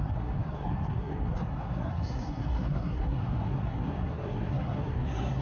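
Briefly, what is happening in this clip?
Steady low road and engine noise of a car cruising at freeway speed, heard from inside the cabin.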